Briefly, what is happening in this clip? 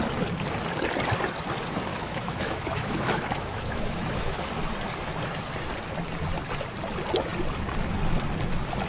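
Open-sea water sloshing and lapping in choppy waves.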